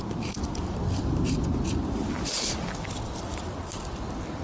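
Knife blade scraping dry birch bark in short rasping strokes, shaving off fine scrapings as tinder, with one louder rasp of the bark about halfway through and a few faint ticks after it.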